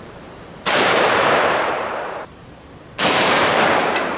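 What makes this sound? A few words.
revolver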